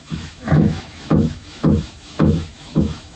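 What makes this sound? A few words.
whiteboard eraser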